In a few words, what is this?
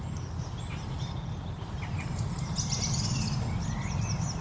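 songbird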